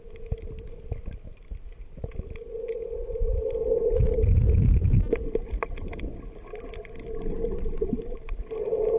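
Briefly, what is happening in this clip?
Underwater recording of a snorkeller breathing through a snorkel.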